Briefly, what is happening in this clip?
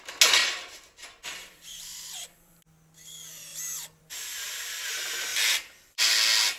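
Power drill driving roofing screws through a tin roofing sheet.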